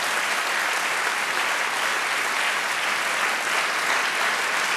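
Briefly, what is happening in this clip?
An audience applauding.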